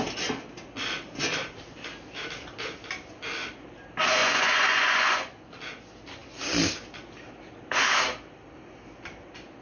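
A trumpet player's breaths and handling noise while readying the trumpet: small clicks and rustles, then a loud rush of breath lasting about a second, about four seconds in, then two shorter breaths. No notes are played.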